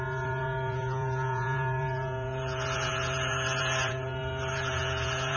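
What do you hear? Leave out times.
Corded Wahl hair clippers running with a steady electric buzz, the blades hissing brighter on several passes through short hair on the scalp.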